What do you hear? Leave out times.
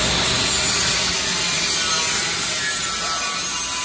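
Electromagnetic nut roaster running with its stainless-steel drum turning: a steady mechanical noise whose character shifts abruptly several times.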